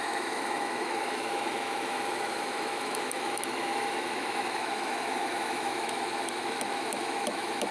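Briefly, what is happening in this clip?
Hammer striking a cable clip's nail into a wooden utility pole.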